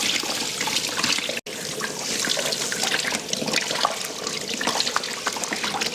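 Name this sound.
shower sprayer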